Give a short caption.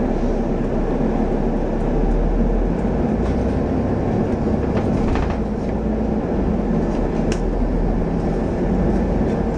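Ride noise inside a moving double-decker bus: a steady engine and road rumble, with a faint whine that rises and falls and a few sharp rattles from the body.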